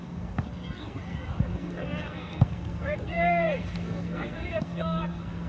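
Players and spectators shouting and calling across a soccer field, with no clear words; the loudest is a long call just past halfway. A steady low hum runs underneath, and a single sharp knock sounds a little before the middle.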